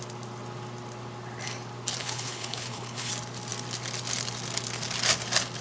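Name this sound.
boiling pan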